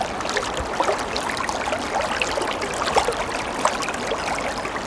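A small stream of water babbling steadily over stones, with many small gurgles and splashes.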